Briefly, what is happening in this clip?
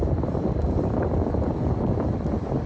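Wind buffeting the microphone of a camera on a moving bicycle, a steady low rumble.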